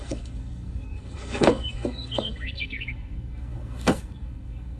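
Stiff paper deck being handled and set into place, giving a few short taps and crackles, the sharpest about four seconds in. A bird chirps briefly about halfway through, over a steady low hum.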